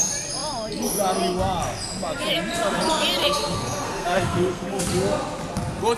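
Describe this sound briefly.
Basketball bouncing on a hardwood gym floor during a game, with sneakers squeaking and players' voices calling out, all echoing in a large hall.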